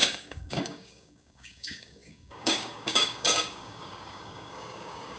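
Metal stovetop moka pot being handled: a quick cluster of sharp metallic clinks as the pot is screwed together, another about half a second in, then three knocks around two and a half seconds in as it is set on a camping gas burner. A faint steady hiss follows.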